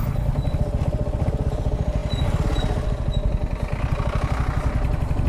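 Motorcycle engine running steadily at riding speed, heard from the bike itself: a fast, even low exhaust beat under road and wind noise.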